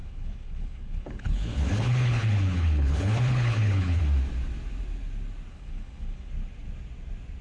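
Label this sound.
car engine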